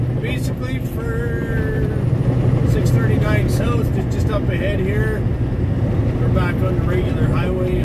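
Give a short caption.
Truck engine and tyre noise heard from inside the cab while driving at steady speed.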